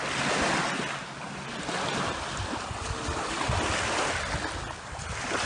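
Small sea waves lapping and washing onto a sandy beach. The hiss of the wash rises and falls every couple of seconds.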